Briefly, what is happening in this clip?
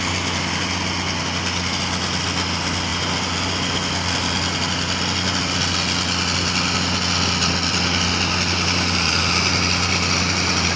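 Backhoe loader's diesel engine running steadily with a deep hum, working a rear-mounted trenching attachment.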